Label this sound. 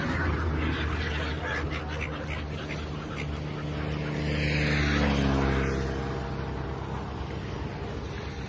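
vehicle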